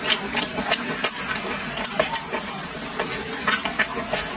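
Close-miked chewing of a mouthful of braised pork belly, with wet mouth clicks and smacks scattered irregularly throughout.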